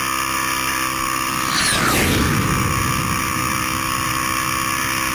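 Quad ATV engine running at a steady pitch while riding on sand, heard from the rider's own machine. About two seconds in there is a louder rush with a falling sweep.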